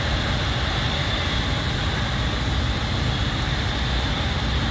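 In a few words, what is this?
jet aircraft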